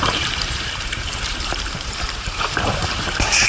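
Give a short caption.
Choppy river water splashing and slapping around a small inflatable boat, with paddle strokes in the water. The splashing comes and goes irregularly.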